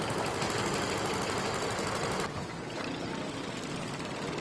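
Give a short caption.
Small boat engines running with a rapid knocking chug.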